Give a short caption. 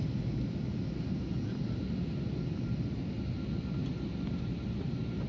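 Airliner cabin noise during the descent to landing: a steady low roar of the jet engines and rushing airflow, with a faint steady whine above it.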